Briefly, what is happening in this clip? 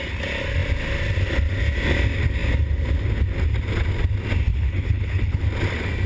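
2020 Honda Africa Twin's 1084 cc parallel-twin engine pulling away at low speed.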